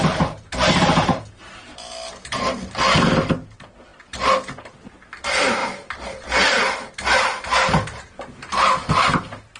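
Corded electric drill run in a series of about eight short bursts, each under a second, with brief pauses between.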